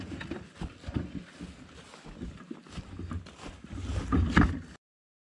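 Footsteps and rustling while walking along a grassy forest path, with irregular soft knocks and brushing. A louder rustle comes about four and a half seconds in, then the sound cuts off to complete silence.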